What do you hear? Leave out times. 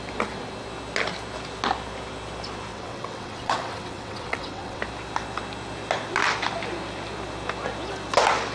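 Baseballs smacking into leather gloves during catch: short, sharp pops at irregular intervals.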